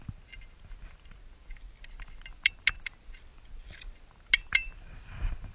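Sharp metallic clinks in two quick pairs, about two seconds apart, as a handheld pinpointer probe taps against a metal find in a handful of dug soil, with soft rustling of dirt and gloves between; a faint steady high tone sounds after the second pair.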